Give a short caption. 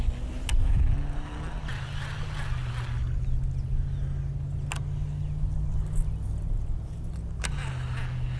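Wind buffeting a camera microphone with handling noise, broken by a few sharp clicks.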